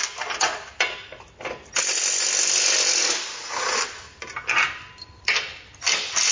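Cordless impact tool with a 15 mm socket hammering out the large bolts of a bumper support brace: a long burst of hammering from about two seconds in, with shorter bursts and sharp metal clicks around it.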